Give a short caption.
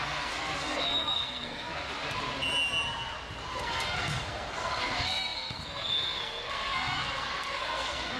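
A volleyball being bounced and struck during play on a gym court, heard over steady spectator chatter in a large hall.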